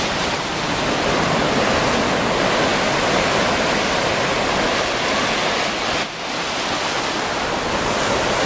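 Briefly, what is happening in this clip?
Ocean surf breaking and washing up the shore close by: a steady, dense rush of noise.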